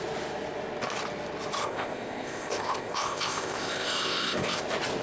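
Cardboard and paper takeaway packaging being handled: rustling, with several short clicks and knocks and a longer burst of rustling about four seconds in.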